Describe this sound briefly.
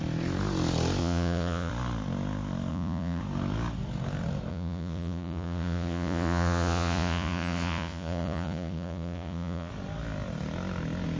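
Enduro dirt bike engines revving hard under load on a steep, rooty climb. Several bikes pass in turn, and the pitch surges up and falls back again and again as the riders work the throttle.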